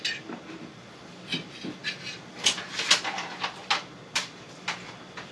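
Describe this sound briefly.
Metal spoon and pot lids clinking and knocking against steel cooking pots in scattered clatters.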